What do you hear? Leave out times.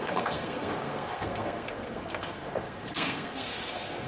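Car assembly hall ambience: a steady hum with scattered sharp clicks and knocks as parts are fitted into a car body.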